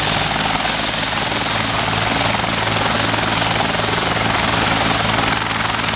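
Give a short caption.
Agusta-Bell 412 search-and-rescue helicopter running on the ground with its main rotor turning: a steady high turbine whine over the rotor's beat.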